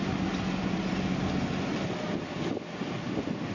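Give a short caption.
Wind buffeting the microphone over the rush of water along the hull of a sailing yacht under way.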